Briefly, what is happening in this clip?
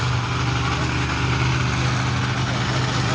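Monster truck engine running, a steady drone that climbs in pitch as it revs hard late on.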